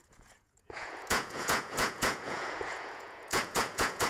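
Smith & Wesson 929 9mm revolver firing eight rapid shots, emptying its eight-round cylinder. The shots come in two strings of four, about a quarter second apart within each string, with a pause of a little over a second between the strings.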